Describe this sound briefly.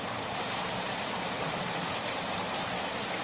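Stream water spilling over a small concrete weir and churning in the pool below: a steady rush of falling water.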